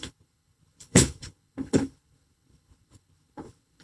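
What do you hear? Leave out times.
Irregular short metallic clicks and knocks as a nut on a steel threaded rod of the printer frame is turned to adjust the rod's length, with a wrench knocking against nut and rod.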